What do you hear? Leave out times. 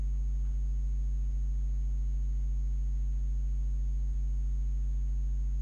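Steady low electrical hum, with a faint high-pitched whine above it.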